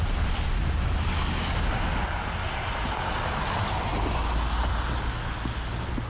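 Wind rumbling on the microphone, with a passing car's tyre noise swelling and fading around the middle.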